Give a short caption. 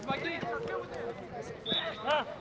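Players shouting short calls to each other across a soccer field.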